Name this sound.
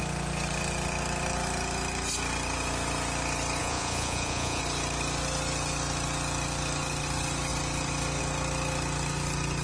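pressure washer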